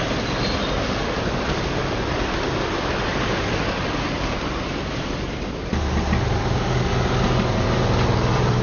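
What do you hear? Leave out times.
A 7½-inch-gauge ride-on miniature train rolling past on its track: a loud, steady rumble of the locomotive and the wheels on the rails.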